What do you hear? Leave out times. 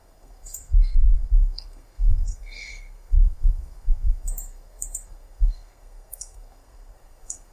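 Computer mouse clicks and scroll-wheel ticks, short and sharp, scattered throughout.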